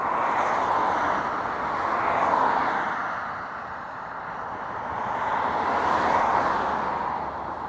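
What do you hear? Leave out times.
Road traffic: several cars pass one after another on a country road, their tyre noise swelling and fading in turn.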